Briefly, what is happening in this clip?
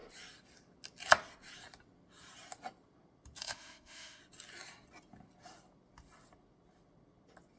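Chef's knife slicing a red bell pepper into strips on a wooden cutting board: crisp cuts through the pepper flesh.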